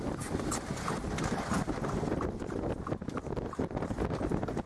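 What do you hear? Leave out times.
Horse's hooves clip-clopping on a paved road as it pulls a buggy along at a steady pace, with wind rumbling on the microphone.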